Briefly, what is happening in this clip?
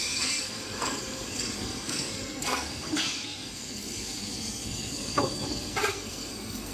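QTJ4-25D automatic concrete block making machine running through its moulding cycle: metal clanks and rattles of the mould and pallets, broken by long, louder stretches of buzzing from the vibrating table compacting the concrete.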